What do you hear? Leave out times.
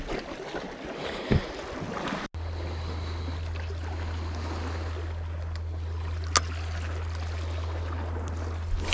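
Wind on the microphone and sea wash at a rocky shoreline.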